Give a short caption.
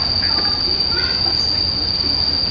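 A steady, high-pitched insect drone.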